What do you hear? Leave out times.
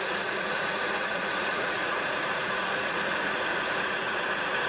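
Gas blowtorch burning steadily, a constant rushing hiss from the flame.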